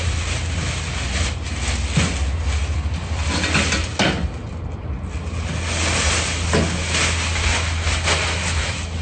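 Clear plastic wrapping crinkling and rustling as it is pulled off a portable gas grill, with a few sharp knocks, the loudest about four seconds in.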